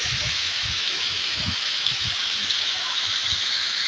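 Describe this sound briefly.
Heavy rain falling steadily onto a flooded street, with a stream of water pouring down and splashing into a puddle.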